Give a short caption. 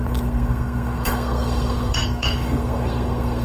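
Metal chopsticks clinking against bowls and dishes as food is picked up and wrapped: a handful of sharp, separate clinks with a short ringing.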